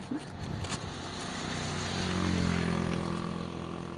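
A motor vehicle's engine running and going by, growing louder to about three seconds in with its pitch rising, then easing off near the end.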